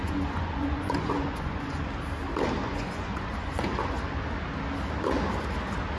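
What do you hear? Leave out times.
Tennis rally.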